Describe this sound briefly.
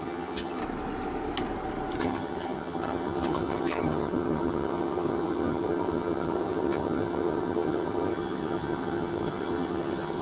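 Cooking sounds.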